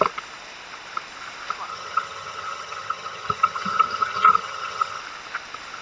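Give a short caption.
Muffled water sounds heard through an action camera's waterproof case as it moves between the surface and underwater: long quiet stretches broken by scattered knocks and clicks.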